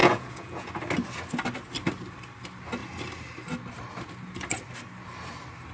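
Fingers handling the plastic fuel-line and wiring connectors on top of a car fuel pump in its tank access hole: scattered small clicks and taps, the loudest about a quarter second in.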